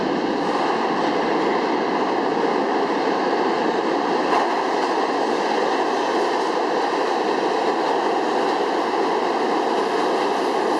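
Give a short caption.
R46 subway train running into an underground station: a loud, steady rumble and rattle of steel wheels on the rails.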